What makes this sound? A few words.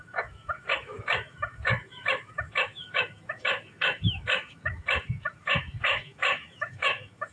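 chukar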